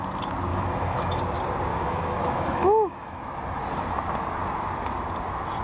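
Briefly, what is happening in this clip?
Steady traffic noise from a multi-lane highway below.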